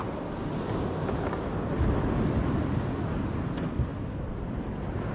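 Steady wind noise on the microphone over the wash of ocean surf, with a few light knocks.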